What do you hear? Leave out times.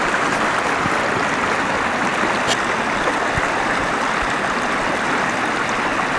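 Small mountain stream, running high with snowmelt, rushing steadily over shallow gravel and rocks.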